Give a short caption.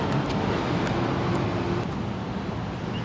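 Steady low outdoor background noise.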